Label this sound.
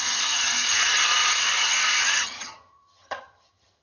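circular saw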